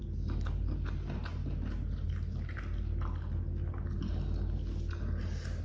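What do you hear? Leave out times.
Close-up chewing of a mouthful of grilled rice with baby squid and petai beans, with small irregular wet mouth clicks and crunches, over a steady low hum.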